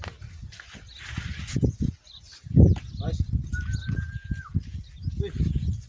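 Indistinct voices mixed with farm animal calls, in irregular bursts. A brief steady high tone about four seconds in.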